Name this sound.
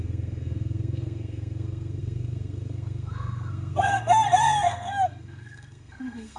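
rooster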